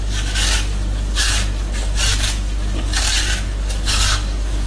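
Apple being peeled by hand, a blade scraping the skin off in short, faint strokes about once a second, five or six in all, over a steady low hum.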